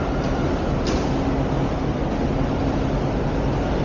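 Steady low rumble of city traffic with a faint engine hum, and a short hiss about a second in.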